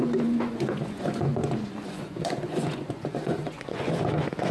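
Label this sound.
blender cup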